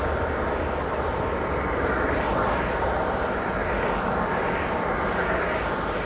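Steady rumble and hiss of a car driving along the road: tyre and engine noise, with a low drone that eases slightly just after the start.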